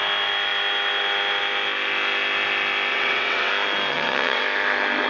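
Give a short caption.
FLEX FX2271 24-volt cordless reciprocating saw running steadily with no blade fitted.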